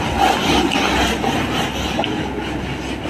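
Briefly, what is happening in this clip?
Pen writing: faint scratching and rubbing with a few light ticks.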